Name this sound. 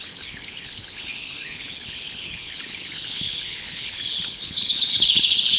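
songbird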